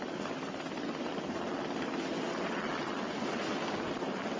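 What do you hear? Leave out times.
Navy Seahawk helicopter's rotors running steadily overhead.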